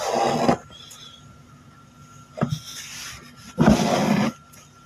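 Embroidery thread being pulled through cloth with a needle: three short rustling pulls, the last starting with a light click.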